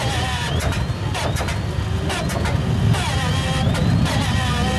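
Bristol Hercules fourteen-cylinder sleeve-valve radial engine starting up and catching: uneven running with repeated sharp pops and a whine that rises in pitch about once a second, steadying into a more even run in the second half.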